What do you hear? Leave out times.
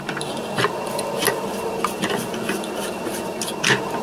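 Hard plastic clicks and knocks from handling a small remote-control toy car, its plastic body and chassis being pressed together.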